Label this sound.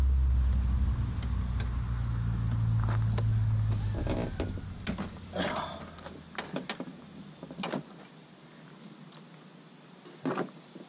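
hand tools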